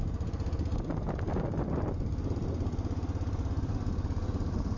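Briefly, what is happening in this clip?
Vehicle engine running steadily while driving along a road, heard from on board the moving vehicle.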